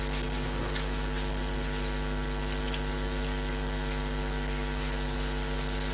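Steady electrical mains hum, a low buzz with a stack of evenly spaced overtones, holding constant throughout, with a few faint ticks.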